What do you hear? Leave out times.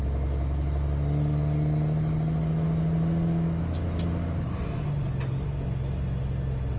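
Semi truck's diesel engine running under way with the windows down, its low drone mixed with road and wind noise.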